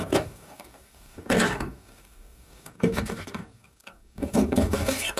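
Clear plastic door bins being lifted out of a fridge door, knocking and rattling against it in four short bursts of clatter.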